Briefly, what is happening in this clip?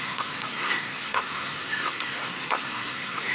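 Birds chirping on and off over a steady background hiss.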